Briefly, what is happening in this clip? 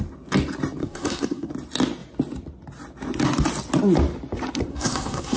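Cardboard shipping box being handled and torn open: irregular knocks and scrapes of the box against a stone countertop, with rustling and tearing of cardboard and packing tape.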